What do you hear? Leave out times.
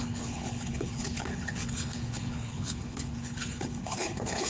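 A small cardboard mailer box being handled and its flap pulled open.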